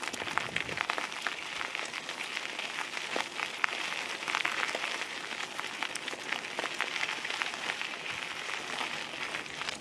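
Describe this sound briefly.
A dense, even crackling hiss.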